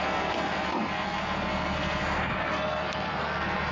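A 2009 Hino 268 box truck's diesel engine idling with a steady low hum. A couple of light clicks come about half a second and a second in.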